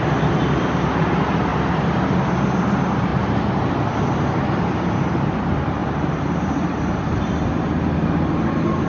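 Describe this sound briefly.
Diesel locomotive engine running with a steady low hum as a train approaches, the pitch of the drone stepping slightly now and then.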